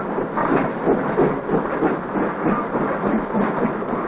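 Goods train running along the rails: a steady rumble with an uneven, repeating clatter.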